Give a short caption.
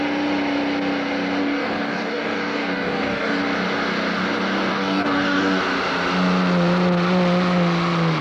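Multi-engine modified pulling tractor running flat out under load as it pulls the sled. The engine note holds steady.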